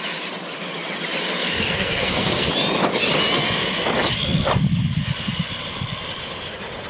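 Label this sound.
RC truck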